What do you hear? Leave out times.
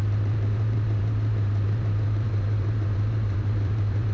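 Rotax 912 four-cylinder engine and propeller of an APM 20 Lionceau light aircraft, a loud steady drone heard inside the cockpit in flight.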